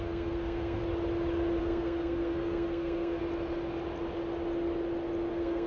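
Wide-body twin-jet airliner on its takeoff roll, engines at takeoff thrust: a steady jet rumble with a steady hum over it.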